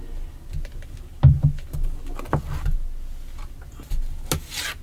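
Paper-covered chipboard box pieces being handled on a tabletop: scattered light taps and clicks, one knock about one and a half seconds in, and a brief papery slide near the end.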